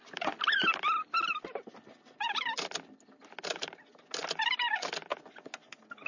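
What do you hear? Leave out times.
Adhesive tape pulled off a dispenser roll in repeated squeaky strips, broken by sharp clicks as it is torn off, while paper sheets are pressed down and shifted on fabric.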